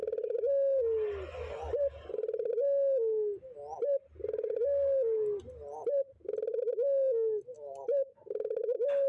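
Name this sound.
dove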